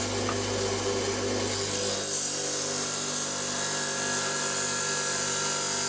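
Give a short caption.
Electric stone saw running steadily while cutting through an agate nodule.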